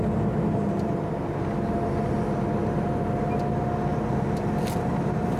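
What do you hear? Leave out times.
Volvo FH truck's diesel engine droning steadily with road noise, heard from inside the cab while driving.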